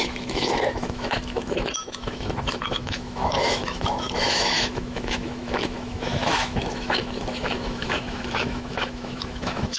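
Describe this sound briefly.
Close-up eating sounds of a person chewing and biting into noodles and a chicken drumstick in sauce: many short clicks with louder bursts scattered throughout. A steady low hum runs underneath.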